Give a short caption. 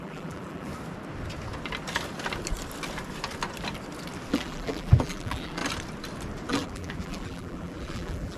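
Irregular knocks and clinks of objects being handled.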